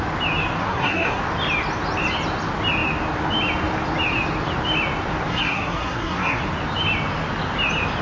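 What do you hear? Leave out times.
St. Croix River water rushing steadily.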